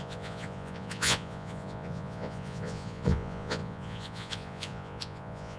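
Small handling noises of gloved hands working a plastic packet of brake lubricant: a brief crinkle about a second in, a single sharp click about three seconds in, and scattered light ticks.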